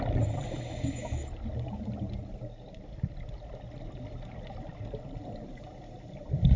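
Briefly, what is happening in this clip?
A scuba diver breathing through a regulator underwater.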